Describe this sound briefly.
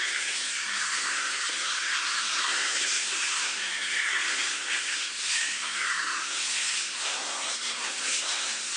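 Water running steadily from a handheld shower-brush head as it is worked over a wet cat's fur, a continuous spray of water.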